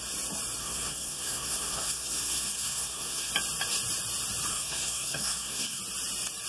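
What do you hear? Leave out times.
Minced garlic frying in hot oil in a pressure cooker pot, stirred with a wooden spoon that knocks and scrapes against the pot.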